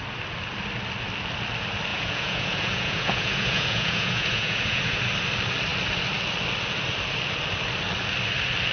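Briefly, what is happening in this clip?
Garden hose spraying water onto an artificial-turf dog toilet pad, flushing it down its central drain.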